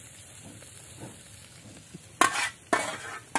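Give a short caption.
Metal utensils scraping and clinking against a wire grill rack while whole fish are turned over charcoal, in three clusters of short strokes. The fish sizzle on the grill underneath.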